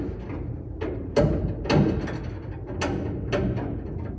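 Clicks and light metallic clinks as a brass tee fitting on a nickel-copper brake line is worked into place, with four sharper clicks standing out in two pairs.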